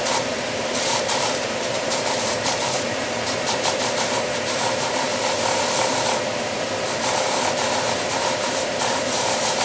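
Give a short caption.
A wooden intarsia piece being sanded on a spinning sanding drum: a steady motor hum under a rasping hiss that comes and goes as the wood is pressed against the drum and eased off. This is the finer sanding drum, smoothing out the scratches left by the coarser one.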